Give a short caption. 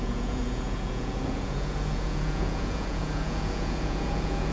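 Class 139 Parry People Mover railcar running along the platform: a steady low rumble from its small gas engine and flywheel drive, with several held humming and whining tones.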